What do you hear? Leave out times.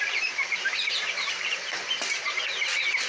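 A flock of month-old Sonali chickens cheeping and clucking while they feed, with many short high peeps throughout.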